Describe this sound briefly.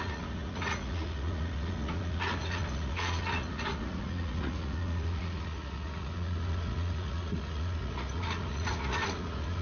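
Hydraulic excavator's diesel engine running steadily with a deep drone.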